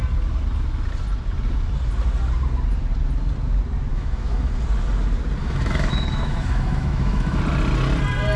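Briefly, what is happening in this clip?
Car driving through city traffic: a steady, heavy low rumble of engine and road noise.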